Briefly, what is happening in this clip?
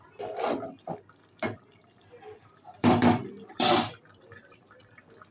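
Several short knocks and scrapes of a cooking utensil against a karahi of simmering chicken curry.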